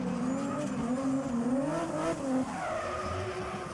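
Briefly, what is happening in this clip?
Drift car engine revving hard, its pitch rising and falling again and again as the throttle is worked through the slide. Rear tyres screech as they spin in the smoke.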